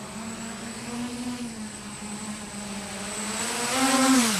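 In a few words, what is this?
drone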